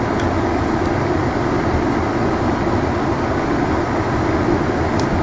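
Steady rumble of GE C40-9W diesel freight locomotives running, mixed with road traffic going by, with one vehicle swelling louder near the end.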